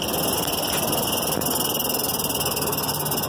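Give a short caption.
A chorus of frogs calling steadily.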